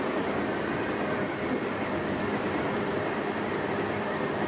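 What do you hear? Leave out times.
Tokyu 8500 series electric train running, heard from its motorized lead car: steady traction-motor and gear hum over the noise of the wheels on the rails, with a faint high whine that wavers slightly.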